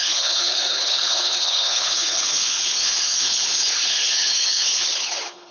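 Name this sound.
miter saw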